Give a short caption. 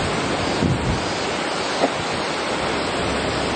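Steady rushing roar of the Ōtodoro waterfall's falling water.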